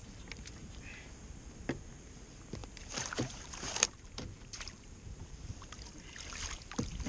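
Wind and water noise around a plastic fishing kayak, with scattered sharp knocks and clatters of tackle and a landing net against the hull as a fish is netted aboard. A few heavier thumps come near the end.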